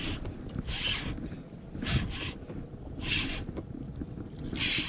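Spinning reel being wound in short bursts, about once a second, as a hooked fish is brought close to the boat, over a steady rumble of wind on the microphone.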